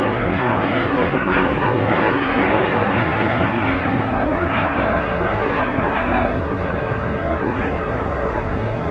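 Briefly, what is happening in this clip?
An airplane's engines passing close.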